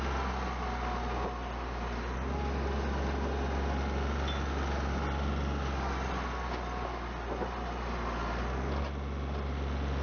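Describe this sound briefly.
Compact loader tractor's engine running under load as it pushes through deep snow.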